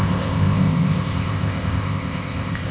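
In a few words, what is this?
car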